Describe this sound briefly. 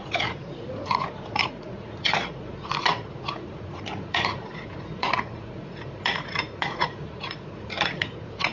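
A spoon scraping thick chocolate cake batter out of a glass bowl into an aluminium cake tin.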